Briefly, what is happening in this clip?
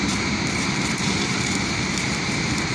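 Electric arc welding on a steel crane rail: the arc's steady crackling sizzle.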